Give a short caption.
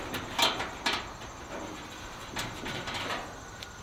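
Sheet-metal parts knocking and scraping inside a steel smoker cabinet as a piece is shifted to line up its screw holes.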